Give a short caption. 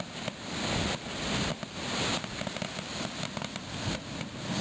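Fireworks going off in rapid succession.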